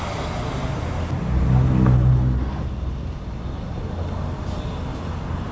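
Low motor-vehicle engine rumble, growing louder for about a second around one and a half seconds in and then easing back to a steady background drone.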